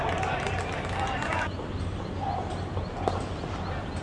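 Cricket players shouting on the field as the batsmen set off on a run, with the calls stopping a little under two seconds in, followed by one sharp knock about three seconds in.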